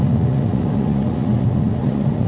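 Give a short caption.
Aircraft engines at takeoff power, heard from inside the passenger cabin: a loud, steady low hum with a deeper drone under it and a rushing noise above.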